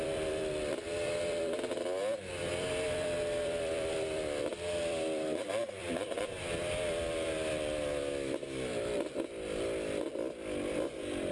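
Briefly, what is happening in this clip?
1986 Honda ATC250R's two-stroke single-cylinder engine under way, revving up and dropping back again and again as the rider works the throttle and shifts gears.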